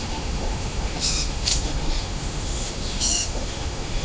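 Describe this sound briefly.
Birds chirping and calling.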